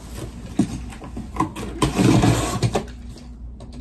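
A cardboard shipping box being opened by hand: irregular rustling and scraping of cardboard and packaging, loudest about halfway through.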